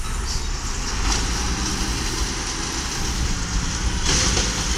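A 1996 Volvo LNG garbage truck running down the street, heard under a low, uneven rumble of wind on the microphone, with brief hissy swells about a second in and again near the end.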